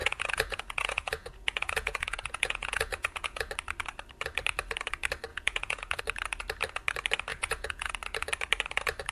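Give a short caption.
Fast, continuous typing on an Alpine65 custom mechanical keyboard with lubed Neapolitan tactile switches in a brass plate and PBT keycaps.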